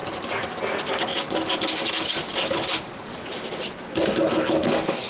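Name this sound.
paintbrush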